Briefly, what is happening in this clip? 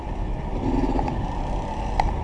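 A motor vehicle engine revving up and down again and again, with many sharp clicks and rattles over it.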